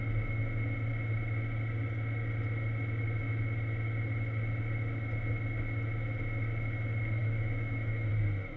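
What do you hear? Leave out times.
Volvo L70 wheel loader's diesel engine heard from inside the cab, running under load with a deep steady drone while pushing snow.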